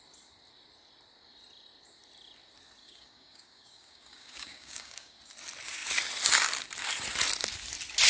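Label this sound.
footsteps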